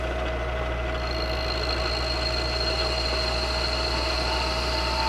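Milling machine running at about 700 RPM, its 14 mm high-speed-steel end mill taking a dry cut in cast iron. A steady hum and a steady mid tone, joined about a second in by a high thin whine and near the end by another tone as it grows a little louder.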